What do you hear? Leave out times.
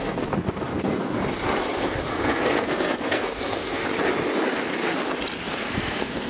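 Loud wind rushing over the camera microphone during a fast snowboard descent, mixed with the scraping hiss of the board on packed snow.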